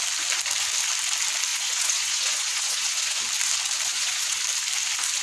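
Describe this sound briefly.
Battered chicken pieces deep-frying in a pan of hot oil: a steady sizzle as the oil bubbles hard around them.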